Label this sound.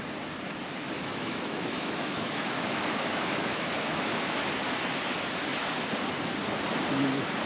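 ocean waves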